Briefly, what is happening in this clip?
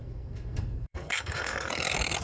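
Blue quaker parrot (monk parakeet) making harsh, raspy squawks in several bursts.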